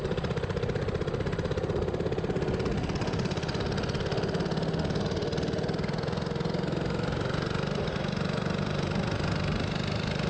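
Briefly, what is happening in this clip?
97cc Baja mini bike's small single-cylinder engine running steadily while riding, its pitch rising and falling slightly as the throttle changes, with wind noise rushing over the microphone.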